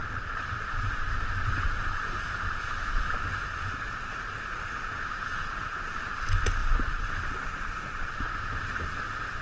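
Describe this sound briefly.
Steady rush of water and wind past a 49er racing skiff sailing at about eleven to twelve knots under gennaker, with low gusting wind buffeting on the microphone.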